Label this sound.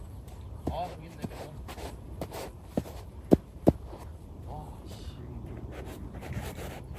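ambience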